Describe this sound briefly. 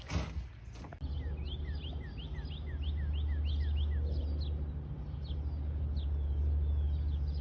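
Outdoor ambience.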